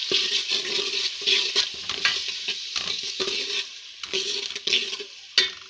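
Chopped tomatoes sizzling in hot ghee and spice masala, with a steel ladle stirring and scraping the pot in irregular strokes; the last sharp stroke comes near the end.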